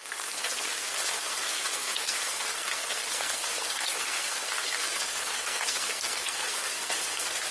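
Steady rain pattering: an even hiss with many small drops ticking through it.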